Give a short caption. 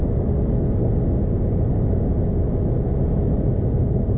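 Inside a Scania K310UB bus cruising at motorway speed: a steady drone from its rear-mounted 8.9-litre five-cylinder Scania DC9 diesel, mixed with road and tyre noise.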